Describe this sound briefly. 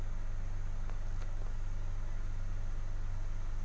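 Hino truck's diesel engine idling steadily, heard from inside the cab.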